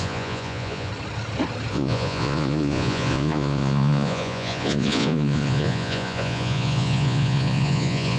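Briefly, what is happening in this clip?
Heavy diesel engines of a dump truck and bulldozer running.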